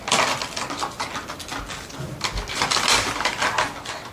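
Drone box and packaging being handled and gathered up: a run of rustles and sharp clicks, loudest just after the start and again about three seconds in.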